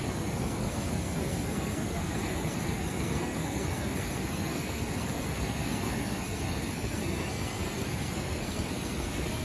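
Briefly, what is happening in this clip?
Large waterfall: a heavy river torrent plunging into a rocky gorge, making a loud, steady rushing roar.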